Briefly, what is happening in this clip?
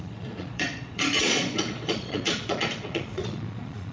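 Metal parts of a ride-on mower's cutter deck clinking and rattling as the belt pulley wheel is handled and fitted back on: a string of irregular clanks and knocks.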